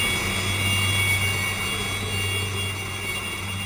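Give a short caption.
Aérospatiale SA 315B Lama helicopter running on the ground: the steady high whine of its Turbomeca Artouste turboshaft over the low beat of the turning rotor.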